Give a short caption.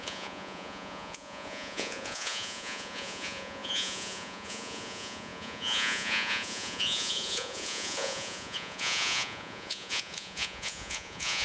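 Hand-work on a PVC pipe and plywood frame: scattered knocks, taps and clicks as wire and a small metal pin are fitted around the pipe, with a faint steady hum underneath.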